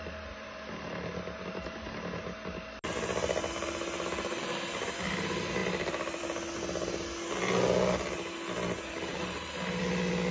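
Electric mixer running at low speed, its beaters working through thick chocolate brownie batter. The steady motor noise jumps louder about three seconds in.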